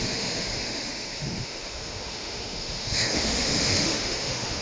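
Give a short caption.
Sea waves breaking and washing up a pebble beach.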